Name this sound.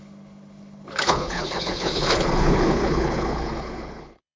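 tractor engine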